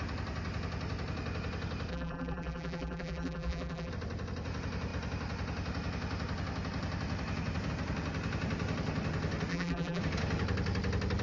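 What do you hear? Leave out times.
Small diesel engine of a cable-winch yarder running steadily with a rapid, even knocking beat. It is driving the wire-rope winch drum.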